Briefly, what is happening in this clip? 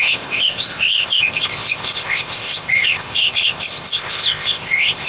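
Dense chorus of many small songbirds chirping and singing in rapid, overlapping notes, with a few short level whistles, over a soft hiss of flowing water.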